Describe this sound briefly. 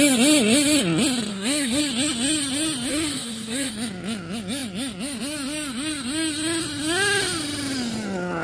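Nitro RC monster truck's small two-stroke glow engine running.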